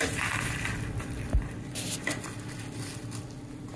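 A metal serving spoon scooping soft whole potatoes out of a slow cooker and setting them on a plate: a few soft clicks and knocks in the first couple of seconds, one of them a low thump, over a faint steady hum.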